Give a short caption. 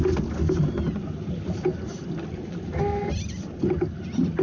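Water slapping against the hull of a drifting fishing boat, with frequent knocks and clicks from the boat and tackle.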